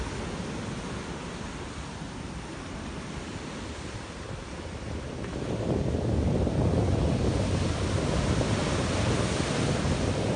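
Ocean surf breaking and washing up a sandy beach, a steady rush that grows louder about halfway through as bigger waves break close by, with wind on the microphone.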